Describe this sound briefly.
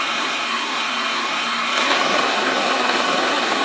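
Milling machine spindle running with a steady motor whine.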